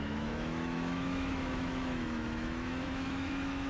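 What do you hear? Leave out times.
Porsche 944's inline-four engine heard from inside the cabin, driven hard on a dirt rallycross course, its note climbing and dropping again and again as the driver accelerates and lifts. Steady tyre and gravel noise runs underneath.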